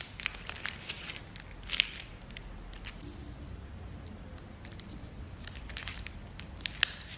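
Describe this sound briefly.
Clear plastic film crinkling and crackling as it is cut, folded and taped with washi tape, in scattered short crackles.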